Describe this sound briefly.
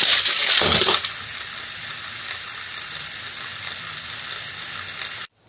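Motorized toy train engines running along plastic track: the steady whirring and rattling of their small gear motors and wheels, with two sudden breaks.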